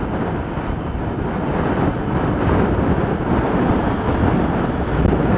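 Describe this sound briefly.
Wind buffeting the microphone of a camera mounted on a moving motorcycle, a steady rushing noise, with the motorcycle's engine running underneath.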